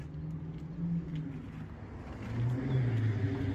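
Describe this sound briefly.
A motor vehicle's engine accelerating.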